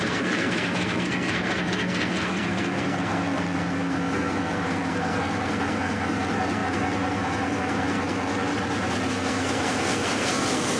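Fairbanks Morse 32E14 four-cylinder two-stroke diesel engine running steadily at operating speed, around 300 rpm, with an even, rhythmic exhaust beat. The sound comes in suddenly just after the start.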